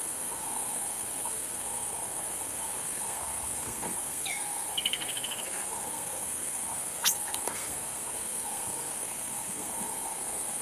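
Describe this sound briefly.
Bush ambience: a steady high insect buzz.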